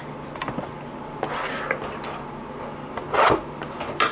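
Trading cards and a card pack being handled on a wooden desk: soft rubs and small clicks, then a short rasping slide about three and a half seconds in as the pack is dragged across the desktop, followed by a sharp tap.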